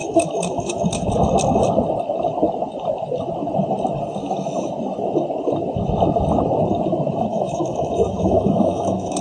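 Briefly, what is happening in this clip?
Dolphins clicking underwater.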